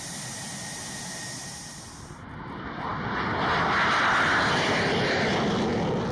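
F-16 jet engine running on the ramp with a steady high hiss. About two and a half seconds in, this gives way to an F-16 jet passing overhead, growing louder to a peak a little past the middle and then starting to fade.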